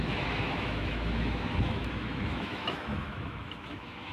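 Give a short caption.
Wind buffeting the microphone while riding on a moving longtail cargo bike, over a steady low road rumble.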